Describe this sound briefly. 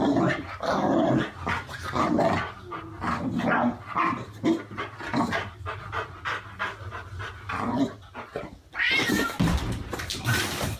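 A dog barking and growling in a run of short calls.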